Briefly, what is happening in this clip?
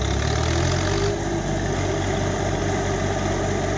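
Holder A55 articulated tractor's diesel engine running with a Röll Compact double rotary mulcher mowing grass.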